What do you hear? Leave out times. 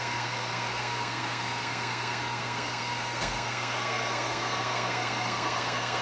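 Handheld electric heat gun running steadily over freshly poured epoxy resin, a continuous rush of blown air with a low motor hum and a faint whine.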